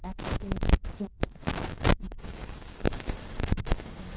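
Loud, irregular crackling and popping from a pan of prawns in thick masala gravy cooking on the stove, with a steel spoon stirring it at first. The pops are sharp and distorted.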